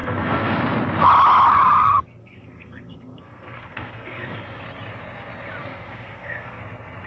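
A large 1960s sedan speeding in on a dirt road, growing louder, then a loud tyre skid lasting about a second as it slides to a stop, cut off suddenly. A quieter low rumble follows.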